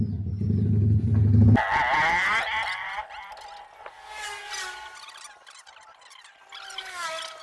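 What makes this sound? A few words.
pvc pipe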